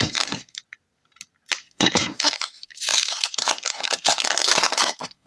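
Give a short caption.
Foil trading-card pack wrapper crinkling in the hands and being torn open, in irregular bursts.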